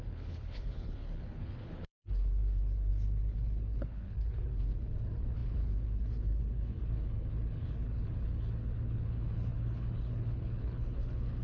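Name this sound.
vehicle engine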